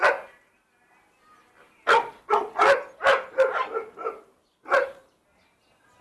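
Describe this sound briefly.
Pugs barking.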